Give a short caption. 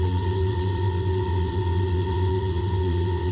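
TIG welding a stainless steel pipe joint: a steady electric buzz and whine from the arc and welding machine over a constant low hum.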